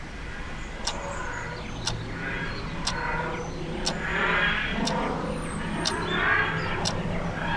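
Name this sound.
TARDIS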